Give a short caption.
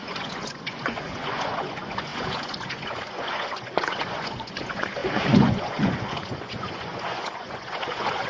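Water splashing and lapping around a kayak as it is paddled along, with wind buffeting the microphone.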